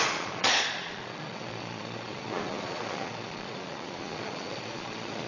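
Two short bursts of a power impact wrench, about half a second apart, snugging the stuffing box bolts down through a 3/4 inch socket. A fainter knock follows about two and a half seconds in, over a steady hum.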